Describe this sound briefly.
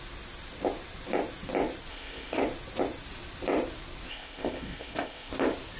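Kitchen knife slicing and mincing garlic cloves on a plastic cutting board.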